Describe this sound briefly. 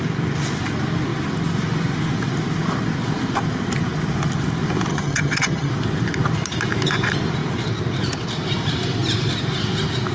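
Long-tailed macaques scuffling in dry leaf litter and twigs.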